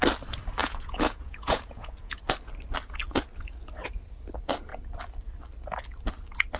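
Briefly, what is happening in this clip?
Close-miked eating of a soft, creamy food with corn kernels: wet chewing, lip-smacking and a rapid, irregular stream of mouth clicks.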